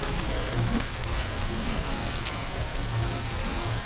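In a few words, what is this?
footsteps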